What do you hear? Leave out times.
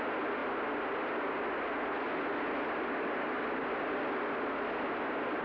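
Large arena audience applauding and cheering in a steady, dense roar.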